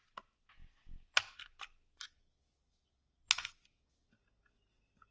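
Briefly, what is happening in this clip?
Plastic clicks, snaps and knocks from a 3D-printed toy gun being taken apart by hand: a cover pried off with a small screwdriver and snap-fit halves unclipped. About a dozen short, sharp clicks come at uneven intervals, with quiet between them.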